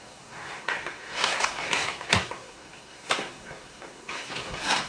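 Newspaper rustling and crinkling, with a few sharp knocks, as pieces of spiky durian husk are handled and set down on it.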